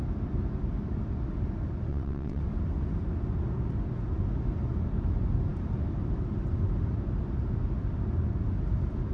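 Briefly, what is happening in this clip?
A car driving at a steady speed: a constant low rumble of road and engine noise that holds even throughout.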